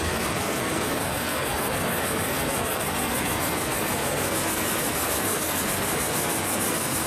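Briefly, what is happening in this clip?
Rhinestone shaking machine running: its vibrating tray rattles a mass of tiny point-tip and round nail rhinestones, making a steady, dense hiss-like rattle.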